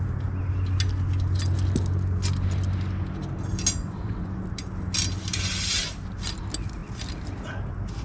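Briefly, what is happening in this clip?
A steel 330 body-grip beaver trap and its chain clinking and rattling as it is handled and reset, a string of sharp, irregular metallic clicks.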